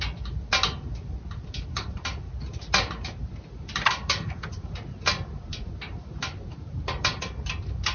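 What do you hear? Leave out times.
Firewood crackling in the stainless wood stove's firebox: irregular sharp pops and clicks of varying loudness over a steady low rumble.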